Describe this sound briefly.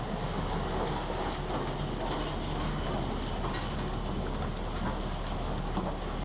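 A fishing boat's engine and deck machinery running steadily, with frequent knocks and slaps as freshly caught mackerel land and flap in a steel chute.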